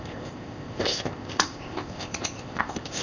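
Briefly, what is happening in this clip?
Close-miked eating: chewing a mouthful of rice and squid stew, with scattered sharp wet clicks.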